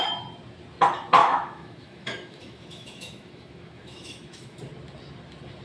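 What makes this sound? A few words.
pistol part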